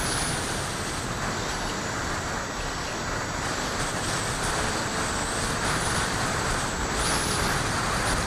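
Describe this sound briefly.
Airflow rushing over the onboard camera's microphone of a HobbyKing Skyfun flying wing in flight, with a faint steady whine from its electric motor and propeller underneath.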